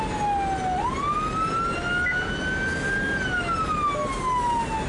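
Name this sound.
siren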